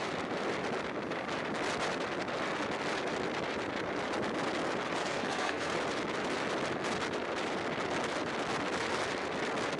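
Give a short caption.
Passenger train running at speed, heard from an open window of a carriage. The wind rushes steadily over the microphone, mixed with the rolling noise of the wheels on the rails.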